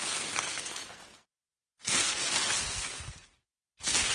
S Amb HittingBushes Mono 02
Hitting some bushes.
Bush, Bushes, Field-Recording, Hit, Leaves, Park, Trees